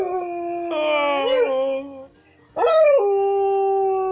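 Dog howling: a falling howl, then a wavering one, then after a short pause a long howl that rises and settles into a steady held note.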